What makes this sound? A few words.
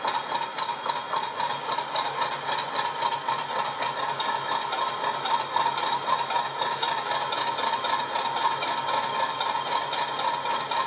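model locomotive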